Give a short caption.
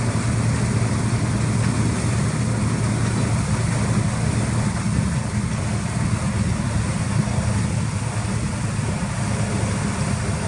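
New Holland CX 860 combine harvester running at working revs while threshing wheat.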